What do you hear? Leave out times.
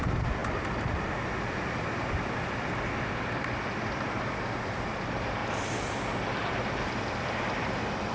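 Steady noise of aircraft engines running.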